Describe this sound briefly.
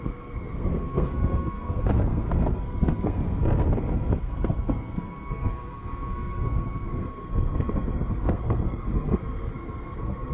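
Moving road vehicle heard from inside its open-sided cabin: a loud rumble of engine and road noise with wind buffeting the phone's microphone, a steady whine held through most of it, and scattered knocks and rattles.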